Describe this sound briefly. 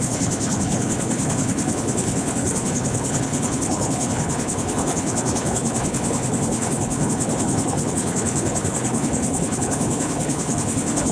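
Tourist motorboat's engine running steadily under way, an even mechanical drone with a steady high whine above it.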